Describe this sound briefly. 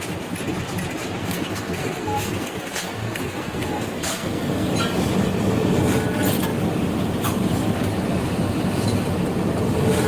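Metal press running with a steady mechanical rumble and frequent irregular metallic clanks as steel rod ends are pressed flat on the die.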